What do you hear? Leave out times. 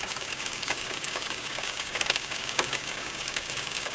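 Distant massed calling of a large feeding flock of red-breasted and greater white-fronted geese, a steady high chatter.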